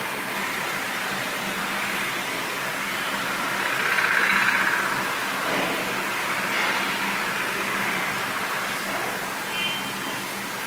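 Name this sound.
construction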